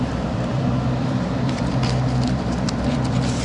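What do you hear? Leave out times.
Steady low mechanical hum, like a motor running.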